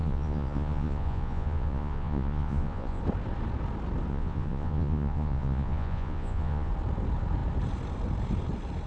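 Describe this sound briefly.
Wind rushing over the microphone with road and tyre rumble from a road bike riding along at a steady pace.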